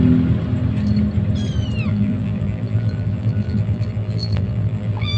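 Kitten mewing twice, high-pitched squeaks that fall in pitch, about one and a half seconds in and near the end, while a bigger cat wrestles it. A steady low hum runs underneath.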